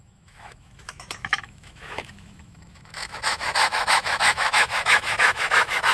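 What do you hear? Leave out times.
Scattered light knocks and taps of wooden boards being handled.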